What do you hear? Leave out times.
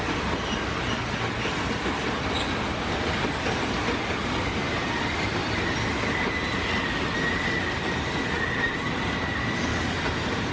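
A KRL Commuter Line electric train, an ex-JR 205-series set, passing close: a steady rumble and clatter of wheels on rail.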